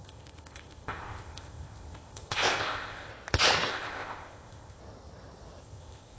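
Two shotgun shots about a second apart, each followed by a fading echo lasting about a second, fired at clay targets.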